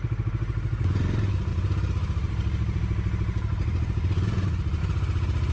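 Bajaj Dominar 400's single-cylinder engine running at low revs with a steady pulsing beat, a little louder from about a second in, as the bike is ridden slowly and brought to a stop. The owner takes the noise from the cylinder head for valve shim noise, an early stage of a recurring head complaint on BS4 Dominars.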